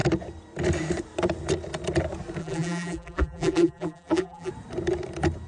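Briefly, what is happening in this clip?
DeWalt cordless drill boring pocket holes into a pine board through a pocket-hole jig. The motor runs in short repeated bursts, with clicks and knocks from the clamp and board between them.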